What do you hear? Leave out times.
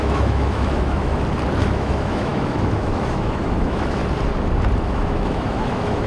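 Wind buffeting the microphone over the wash of waves and a boat wake, with the low, steady drone of a passing motor yacht's engines underneath.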